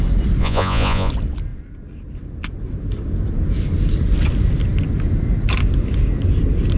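Wind rumbling on the microphone, with a few sharp clicks and rustles from a spinning rod and reel being handled.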